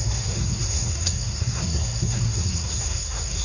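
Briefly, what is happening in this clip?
Steady high-pitched chirring of an insect chorus.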